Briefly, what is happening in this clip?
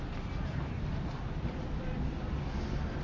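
Steady rumble of road traffic, a constant low noise with no distinct passes or horns.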